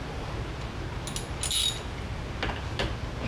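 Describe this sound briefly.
Socket ratchet wrench clicking in short, uneven strokes as a nut is tightened down on a battery terminal.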